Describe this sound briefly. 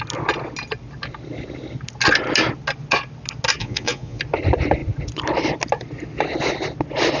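Light clicks, taps and rubbing from hands working with small metal parts and tools.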